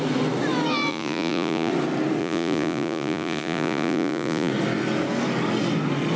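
Engines of several street stock race cars running together on a dirt oval, their pitch rising and falling as they work around the track. A voice calls out briefly about half a second in.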